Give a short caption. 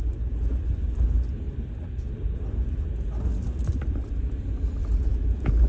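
A vehicle rumbling low and steady while it drives, heard from on board, with a few short knocks and rattles.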